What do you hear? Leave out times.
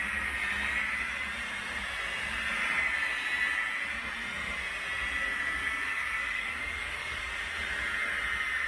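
Electric polisher with a foam pad running steadily on car paint: a continuous motor whine that wavers slightly in pitch as the pad is worked over the panel.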